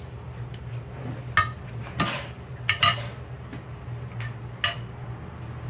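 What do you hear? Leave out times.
A metal serving spoon stirring a bowl of thick chickpea curry.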